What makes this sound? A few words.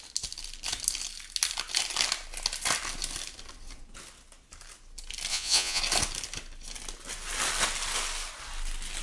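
card pack wrapper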